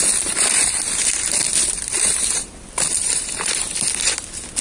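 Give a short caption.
Footsteps through dry leaf litter and grass: faint irregular rustling and crinkling with a few sharp crackles, as of dry leaves or twigs underfoot.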